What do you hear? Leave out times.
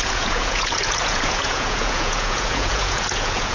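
Shallow river water rushing steadily over a rocky bed around a wader's feet, with a few small splashes as a largemouth bass is let go into the current.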